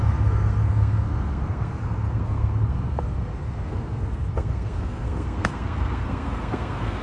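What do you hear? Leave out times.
City street traffic.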